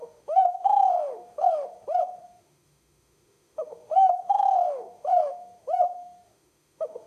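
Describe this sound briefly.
Spotted dove cooing.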